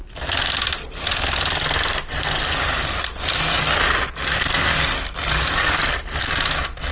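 The plastic link tracks of a COBI Panther G brick-built model tank clattering as the tank is rolled back and forth, in strokes of about a second each. It is a clatter like real tank tracks.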